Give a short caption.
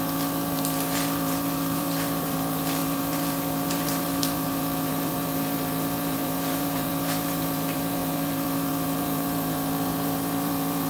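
Countertop vacuum sealer's small, not very powerful pump running with a steady hum as it draws the air out of a bag that still has air trapped in it.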